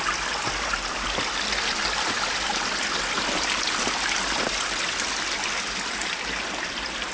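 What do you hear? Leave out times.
Small forest creek running over rocks: a steady trickling, babbling rush of water, with a couple of brief clicks.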